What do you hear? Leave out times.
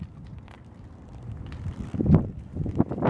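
Hyper Wave 26 full-suspension mountain bike rolling over a rough concrete deck, a low steady rumble of tyres and drivetrain, with wind buffeting the microphone.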